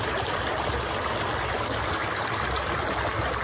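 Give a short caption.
Shallow creek water trickling over sandstone slickrock.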